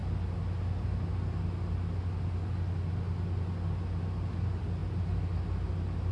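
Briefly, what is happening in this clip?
Double sliding doors of a Hankyu train closing.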